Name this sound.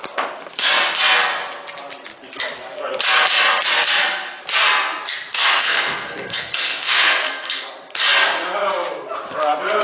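gel blaster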